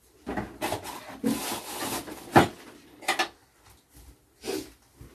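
Rubbing and scraping of household objects being handled, with a sharp knock about two and a half seconds in and a couple of lighter knocks after.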